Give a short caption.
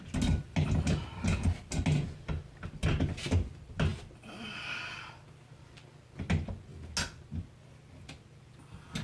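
Irregular clicks, taps and scrapes of hands and a small hand tool working at a ceiling light fixture during a bulb change, coming in clusters.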